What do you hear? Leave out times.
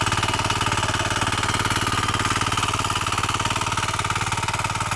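Small diesel engine of a walk-behind power tiller running steadily under load as its rotary tines churn the soil.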